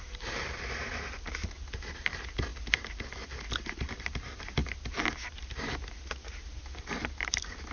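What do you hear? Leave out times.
Felt-tip marker writing on paper: irregular short scratching strokes and small taps as the letters and a fraction line are drawn.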